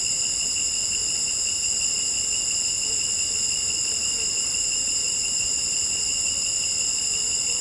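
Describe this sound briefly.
Insect chorus: several steady, high-pitched shrill tones layered together.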